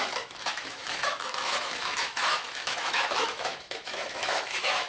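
Inflated latex modelling balloons rubbing against each other and against the hands as a long balloon is pushed through a cluster of twisted segments to lock it tight: a run of irregular scraping strokes.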